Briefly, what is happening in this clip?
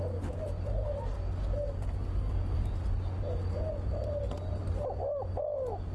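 Spotted dove giving its low repeated 'gù' coo.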